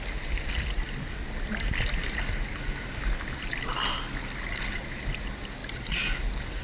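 Small waves lapping and splashing against a camera held at the water's surface, with a sharper splash about five and a half seconds in.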